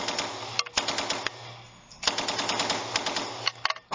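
Uzi submachine gun firing on full auto in several short bursts of rapid shots, separated by brief pauses.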